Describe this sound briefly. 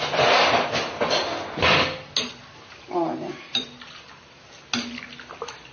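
A spoon stirring and scraping through grated green papaya in a large aluminium pot of water, knocking against the pot in repeated clattering bursts.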